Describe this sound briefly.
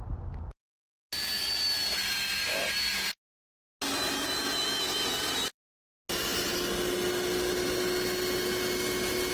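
Upholstery extractor's vacuum motor running with a steady whine as its nozzle draws over a cloth car seat. It comes in several short clips, each cutting off abruptly into a brief silence.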